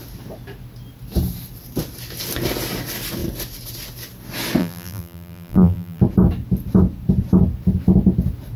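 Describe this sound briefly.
A gloved hand dabbing and rubbing a wad of cloth on a wet ink-and-epoxy art panel to lift off ink.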